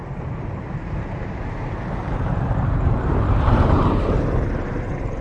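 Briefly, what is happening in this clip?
A motor vehicle passing by.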